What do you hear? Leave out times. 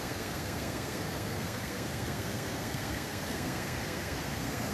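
Waterfall swollen by heavy rain, its white water running with a steady, full rushing noise.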